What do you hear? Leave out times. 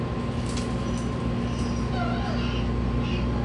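Inside a JR Kyushu 811-series electric train's motor car at a station: a door chime sounds.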